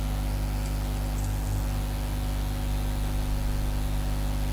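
Steady low electrical hum with hiss from the recording microphone, unchanging throughout.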